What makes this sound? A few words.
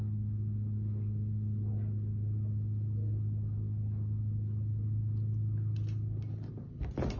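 hum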